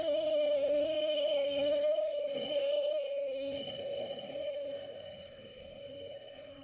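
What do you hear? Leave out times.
Electric motors of an RC A-10 Warthog model jet (twin ducted fans plus propellers), first whining in short uneven bursts of rising and falling pitch with sharp clicks. After a brief cut.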